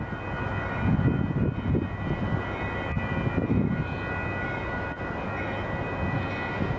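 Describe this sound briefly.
Amtrak GE Genesis diesel locomotive running as it rolls slowly past.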